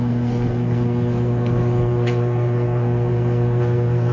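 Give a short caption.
Steady low electrical hum with a few faint clicks.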